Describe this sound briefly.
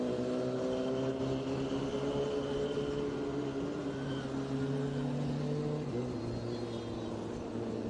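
Vehicle engine running on the move.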